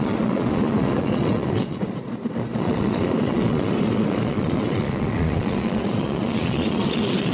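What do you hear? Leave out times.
Train running with a steady rumble.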